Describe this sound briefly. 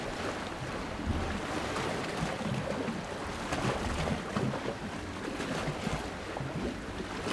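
Mediterranean sea waves washing and splashing at the shore, recorded in air just above the water.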